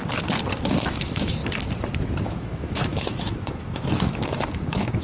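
Wood campfire crackling with irregular sharp pops, while a stick prods and shifts the burning logs, with a few louder knocks.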